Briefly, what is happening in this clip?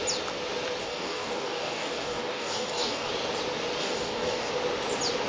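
Two electric locomotives in multiple with an empty coal train approaching, a steady hum and rumble growing slowly louder. Birds give short chirps now and then over it.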